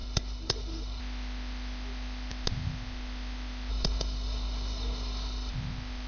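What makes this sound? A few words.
computer mouse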